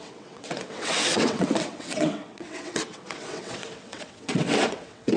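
Foam packing blocks being handled: a scraping, rubbing stretch about a second in as the foam section holding the filament spools is lifted off, then a few dull knocks near the end.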